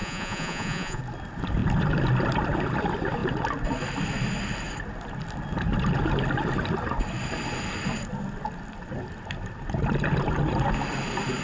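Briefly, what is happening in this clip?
Scuba breathing through a regulator underwater.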